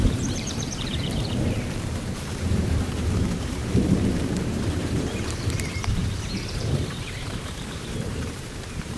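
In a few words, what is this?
thunderstorm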